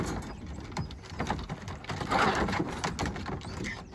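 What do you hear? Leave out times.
Irregular rattling and knocking from a wire dog crate and tailgate as beagles move about and one is handled and lifted down.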